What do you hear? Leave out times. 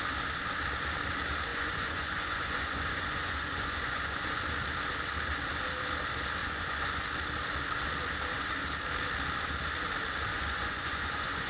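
SYM Joymax GTS 250 Evo maxi-scooter cruising at steady speed.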